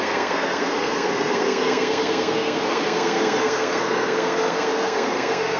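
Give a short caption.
Heavy vehicle engine running steadily, a loud even mechanical noise.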